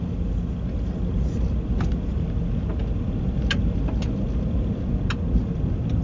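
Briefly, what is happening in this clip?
Car driving slowly over a dirt road, heard from inside: a steady low rumble of tyres and road, with scattered sharp ticks and clicks throughout.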